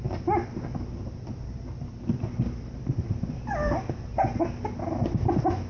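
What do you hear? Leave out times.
Three-week-old Pembroke Welsh Corgi puppies making faint squeaks and whimpers as they tussle.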